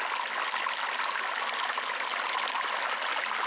Soundscapes > Urban
Ambient sound of water running in Canal Pedro Velez, in the city of Santa Cruz de la Sierra, Bolivia.